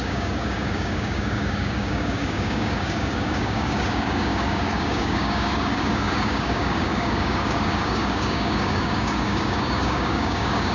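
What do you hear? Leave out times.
Steady low drone of a ROPAX ferry's engines with the ship underway, a few steady tones riding on the rumble.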